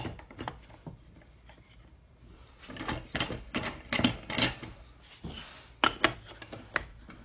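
Wooden picture-frame moulding knocking and sliding against a cast-iron corner clamp, with rubbing and clicking as the clamp's spoked handwheel screw is turned to close it on the corner. The sounds come in bursts of clicks and scrapes, with a lull between.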